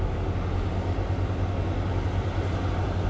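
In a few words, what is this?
excavator engine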